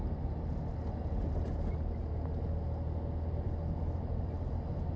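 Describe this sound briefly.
Cab noise of a MAN 4x4 diesel camper truck driving on a rough gravel road: a steady low engine rumble with road noise.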